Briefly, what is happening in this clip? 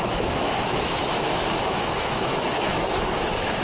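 Steady outdoor noise of small waves washing onto a sandy lakeshore, mixed with wind on the microphone, with a few faint ticks scattered through it.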